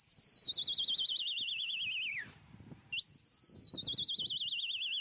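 Two long, loud warbling whistles. Each jumps sharply up to a high pitch, then glides slowly down with a fast, even wobble. The second rises again at its end.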